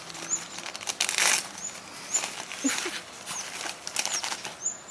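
Wrapping paper rustling and tearing as a puppy rips and tugs at it, in a string of uneven bursts, the loudest about one and a half seconds in.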